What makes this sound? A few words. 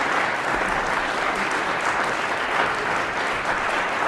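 audience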